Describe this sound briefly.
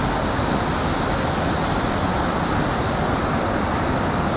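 Creek water rushing: a steady, even noise that doesn't change.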